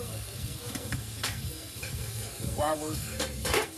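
Food frying: a steady sizzle over a continuous low hum, with a few sharp clicks about one and a half seconds in and again near the end.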